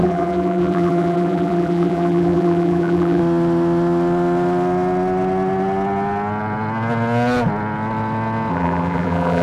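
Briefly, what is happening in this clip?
Honda CBR600RR's inline-four engine heard from the rider's seat at racing speed, its note falling and rising through the corners. It has several sharp breaks in the note where the gears change.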